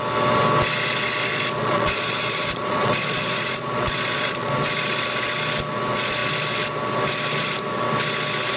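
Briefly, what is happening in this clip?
Metal lathe spinning a pair of 3D-printed plastic bevel gears at about 800 RPM: a steady mechanical whirring with a thin high whine.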